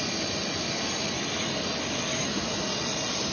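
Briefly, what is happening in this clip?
CNC knife cutting machine running as its cutting head cuts leather.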